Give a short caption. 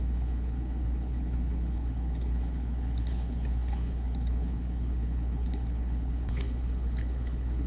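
A steady low hum, with a few faint clicks scattered through it from a computer mouse.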